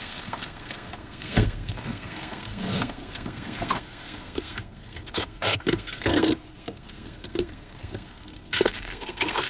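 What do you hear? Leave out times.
Tape being torn off and pressed on inside a car's cabin: irregular rustling and crinkling, broken by short tearing rips and scrapes.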